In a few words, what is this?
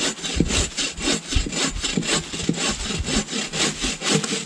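bow saw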